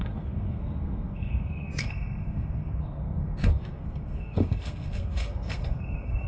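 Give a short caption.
Sharp clicks and taps of small plastic and metal parts being handled as the wires and mounting base of a boat anchor light are worked.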